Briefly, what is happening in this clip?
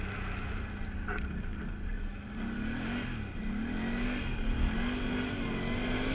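Can-Am ATV engine running under throttle as it is ridden, its revs rising and falling again and again, with wind buffeting the helmet-mounted microphone.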